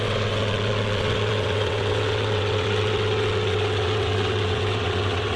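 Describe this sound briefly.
Case IH Magnum 8950 tractor's six-cylinder diesel engine running steadily at low revs.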